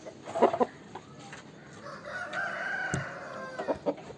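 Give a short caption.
Aseel roosters clucking.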